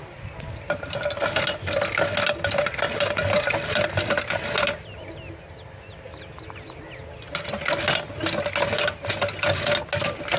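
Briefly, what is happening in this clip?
Old metal hand pump worked by its lever handle: rapid squeaking and clanking strokes in runs.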